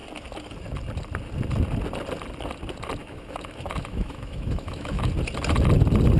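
Mountain bike descending fast on a dirt forest trail, heard through a GoPro camera's microphone: wind buffeting the microphone over the rumble of knobby tyres and scattered knocks and rattles from the bike over roots and stones, getting louder near the end.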